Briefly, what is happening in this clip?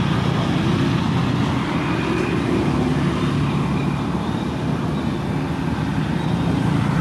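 Steady background hum of distant road traffic, with a low engine drone running throughout.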